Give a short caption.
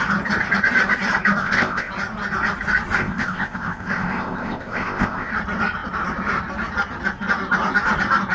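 Ducks quacking almost without pause, many calls overlapping.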